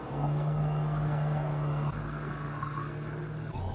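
A farm tractor and a Mahindra Scorpio SUV run hard under load, straining against each other on a tow rope, with wheels spinning in the dirt. The steady engine note shifts about one and a half seconds in and changes abruptly near the end.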